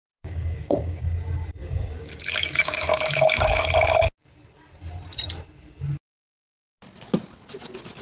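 Water poured from a glass bottle into a glass jar, filling it with a ringing tone for about two seconds before stopping abruptly. A click comes before it. Near the end there is a sharp knock, then a quick run of strokes from a wide flat brush on paper.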